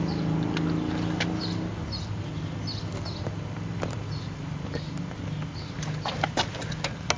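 Small birds chirping over a steady low hum, with scattered sharp clicks and taps, several close together about six and a half seconds in.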